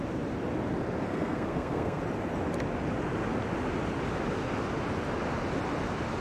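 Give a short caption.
Surf breaking and washing over a rocky shoreline, a steady rushing with small swells as waves come in, with wind buffeting the microphone.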